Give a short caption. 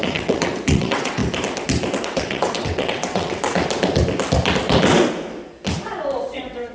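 Tap shoes striking a hard studio floor in fast, dense runs of taps as a tricky rhythm step is practised at speed.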